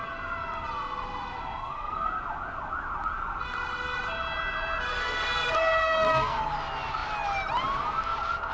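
Wailing sirens, two or more overlapping, each rising and falling slowly over several seconds, with steady held tones beneath them.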